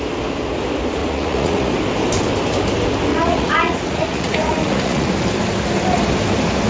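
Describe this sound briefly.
Steady hiss of rain and small hail falling outside.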